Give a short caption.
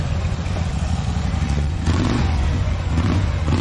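Garden tractor's engine running and revving up and down while it crawls over rocks. Frequent clattering knocks and scrapes come from the machine on the rock.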